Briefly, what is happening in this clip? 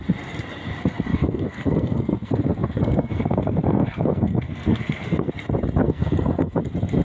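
Wind buffeting the microphone over a dense, irregular rattle and clatter, as of a rekla bullock cart running at speed on a dirt track.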